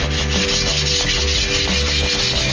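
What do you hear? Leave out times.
120-grit sandpaper rubbed by hand over the rusty edge of a steel disc brake rotor.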